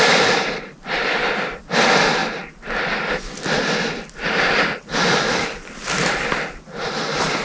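A person breathing hard close to the microphone, in and out about every three-quarters of a second, winded from pushing through thick brush.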